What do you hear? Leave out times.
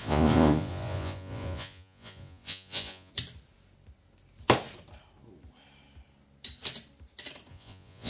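Irregular metallic clicks, clinks and knocks of hand tools and loose parts being handled while a motorcycle's front forks are taken apart.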